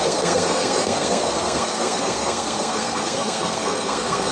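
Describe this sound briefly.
A Bachmann G-scale Percy model locomotive running under power around a track loop, pulling trucks and coaches. It makes a steady running noise with irregular light clicks from the wheels on the rails.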